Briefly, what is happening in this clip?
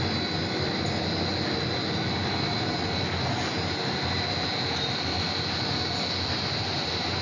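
Biodegradable-bag blown-film extrusion machine running: a steady mechanical drone from its electric motor and extruder drive, with a steady high whine over it.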